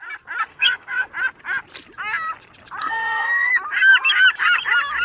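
Birds calling: a quick run of short calls, about three a second, then a longer held call about three seconds in and a flurry of overlapping calls near the end.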